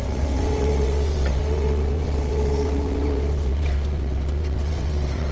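A vehicle engine running steadily, with a loud low drone and a few fainter tones above it that come and go. There is a light click a little under one and a half seconds in, and a short squeak near the end.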